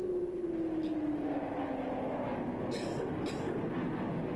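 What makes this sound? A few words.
air-raid siren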